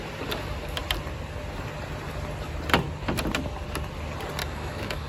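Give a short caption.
Footsteps on wooden boardwalk planks, a few irregular knocks and creaks.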